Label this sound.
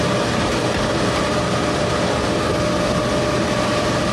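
fan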